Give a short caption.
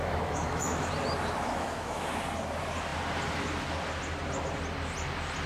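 G-class diesel-electric locomotives hauling a grain train, their engines and the wagons' rail noise getting louder as the train approaches.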